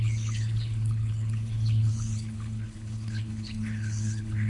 Vinarje, Maribor - village ambience
a cock, his distant colleague, flowing water, a man is testing his chainsaw, then the sound of a plane fills the valley.
(SD702 AT BP4025)
Maribor, Slovenia, 31 May, 10:15